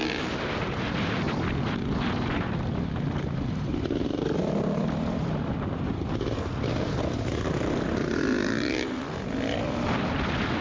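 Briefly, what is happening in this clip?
Motocross bike's engine running hard at race pace, close up from the rider's seat.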